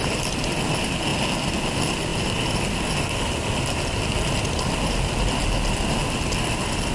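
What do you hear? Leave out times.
Model railway mineral wagon rolling along the track with a camera riding in it: a steady low rumble of small metal wheels on rail, with a few faint clicks over the rail joints.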